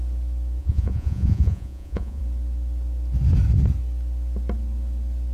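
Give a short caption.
Steady low electrical hum from an outdoor sound setup.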